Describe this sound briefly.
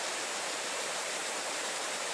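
Steady rushing of water from a small mountain waterfall.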